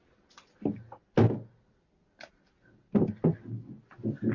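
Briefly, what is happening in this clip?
Scattered knocks and bumps.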